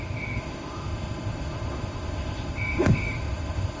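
A golf club strikes the ball out of a wet, firm sand bunker with one sharp thud about three seconds in.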